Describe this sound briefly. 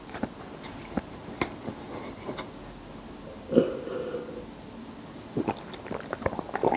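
Close-miked chewing of a sesame-coated honey bread, with scattered sticky mouth clicks.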